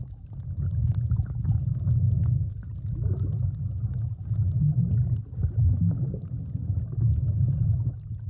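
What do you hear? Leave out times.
Muffled underwater sound of sea water picked up by a submerged camera microphone: a low rumbling and gurgling that swells and fades, with a few brief low thumps.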